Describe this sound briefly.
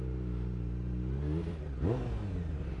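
Sportbike engine ticking over.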